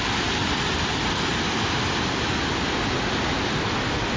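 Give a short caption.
Water rushing over a river weir, a steady, loud roar.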